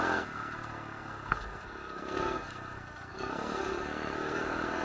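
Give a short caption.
125cc pit bike's single-cylinder engine revving up and down as it is ridden over a dirt trail.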